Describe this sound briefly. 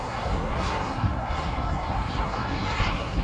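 Kingtech K-160G2 turbine of a TopRC Aspire radio-controlled jet in flight.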